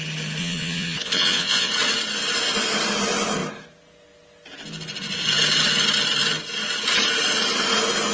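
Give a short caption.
Wood lathe running while a gouge cuts a spinning blank: a steady motor hum under the hiss and rasp of shavings being peeled off.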